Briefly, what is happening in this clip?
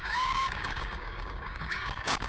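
Brushless electric motor of a Laegendary Sonic RC car whining, its pitch rising and falling with the throttle, over the rush of tyres on wet pavement, heard from on board.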